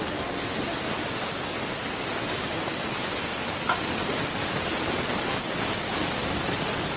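Steady rushing hiss with faint voices in a crowded room under it, and one short click about three and a half seconds in.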